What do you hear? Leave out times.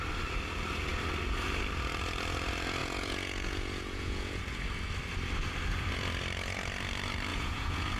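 Trail motorcycle running at road speed in a group of motorcycles, with engine noise and a heavy low rumble of wind on the handlebar-mounted microphone.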